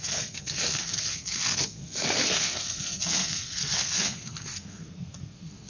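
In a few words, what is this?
rustling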